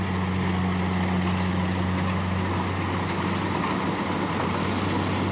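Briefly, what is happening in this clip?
Rice combine harvester running steadily under load as it cuts standing rice, a deep engine hum over machinery noise.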